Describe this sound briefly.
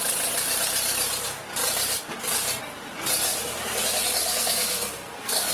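Ford 6610 tractor's four-cylinder diesel engine running loudly with a clattering diesel note as the tractor drives and drags a rear grading blade through soil.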